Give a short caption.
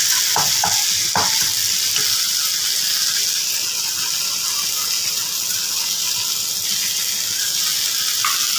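Chopped ridge gourd, onion and tomato sizzling as they fry in oil in a steel kadai, stirred with a spatula.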